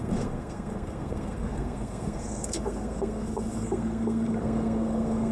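Cab interior noise of a Mercedes-Benz semi-truck under way on the highway: a steady low engine and road rumble, with a steady drone coming in about four seconds in. A few light clicks or chirps sound near the middle.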